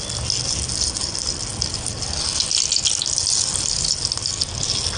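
Egg-battered kebab patty shallow-frying in hot oil in a pan: a steady high sizzle with fine crackles.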